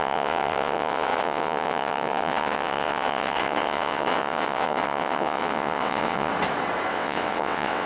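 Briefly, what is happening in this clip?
A GWR High Speed Train runs over curved pointwork, its wheels clattering over rail joints.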